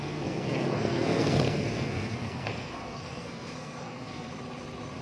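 A motor vehicle passing on the road, its noise swelling to a peak about one and a half seconds in and then fading away.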